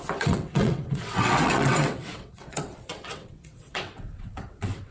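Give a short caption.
Bench DC power supply being set down and moved into place on a wooden workbench: a few knocks and clicks.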